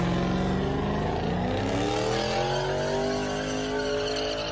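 Car engine revving hard in a burnout, its pitch climbing steeply from about halfway through and then holding high. The hiss of spinning tyres runs underneath.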